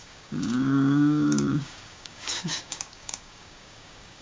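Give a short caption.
A small plastic bag of diamond-painting drills crinkling and clicking as it is handled.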